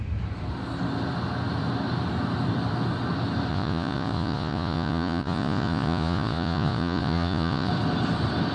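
Passenger train running at speed, heard from inside the carriage: a steady rumble of wheels on track with a faint steady whine.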